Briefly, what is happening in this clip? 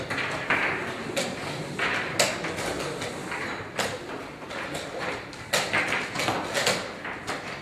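Wooden chess pieces set down on the board and chess clock buttons pressed in a fast blitz game: irregular knocks and taps over steady room noise.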